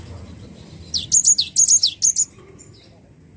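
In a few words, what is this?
tit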